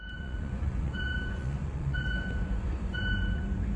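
Vehicle reversing alarm beeping about once a second, each beep a steady high tone just over half a second long, over a continuous low engine rumble.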